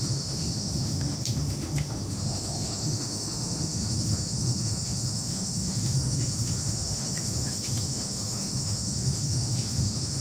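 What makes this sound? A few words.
insects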